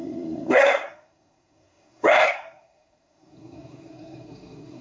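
Young Border Collie puppy growling low, breaking into a sharp bark about a second in and another about a second and a half later, then growling again.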